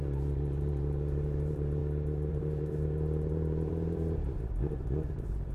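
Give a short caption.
Honda CB1000R's inline-four engine running at a steady speed, its note rising slightly.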